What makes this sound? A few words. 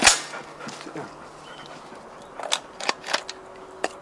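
shotgun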